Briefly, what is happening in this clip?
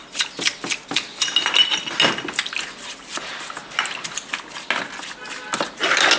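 Metal parts of a Hitachi CJ 60V jigsaw clattering as they are set into a plastic tray.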